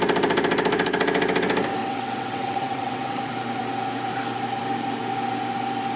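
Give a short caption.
Milling machine running with an offset boring head that sweeps its cutter around a ½-inch steel drill-rod cam blank, cutting the cam profile. There are steady motor and spindle noise and a hum.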